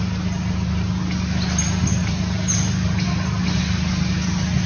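Steady low hum, with a brief high squeal that rises and falls about two seconds in.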